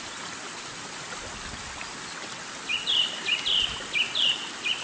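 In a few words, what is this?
bird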